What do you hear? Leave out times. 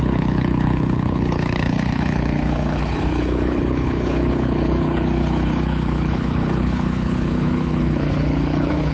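MachPro MP-S300 tracked mini skid steer loader's engine running as the machine is driven and its bucket raised.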